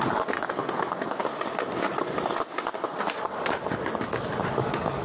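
Skateboard wheels rolling over a concrete sidewalk, a steady rumble with rapid clicks over the slab joints, and a few sharper clacks of the board in the last couple of seconds as the skater goes up for a nollie heelflip.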